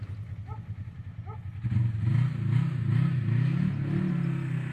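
Polaris RZR 1000 side-by-side's parallel-twin engine revving as it drives through a muddy ditch. It comes in loudly about two seconds in, its pitch swinging up and down with the throttle, then settles at a steady higher pitch.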